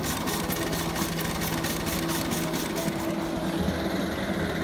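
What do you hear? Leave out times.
Live-steam ride-on scale Mogul locomotives running double-headed with riders aboard: a steady mechanical running sound.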